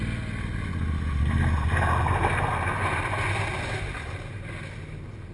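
A motorcycle engine running as a bike rides past, swelling about two seconds in and fading toward the end, over a low steady rumble.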